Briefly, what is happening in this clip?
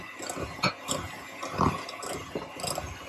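Electric hand mixer running, its beaters creaming margarine and caster sugar in a glass bowl and clinking against the glass.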